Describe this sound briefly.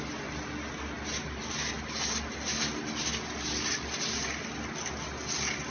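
Thin plastic grocery bags crinkling and rustling in short, irregular crackles as a cat pushes its face into them, over a steady low hum.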